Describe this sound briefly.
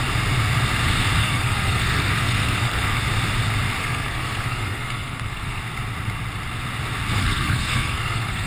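Steady wind rushing over the microphone of a skydiver's camera during descent under an open parachute canopy.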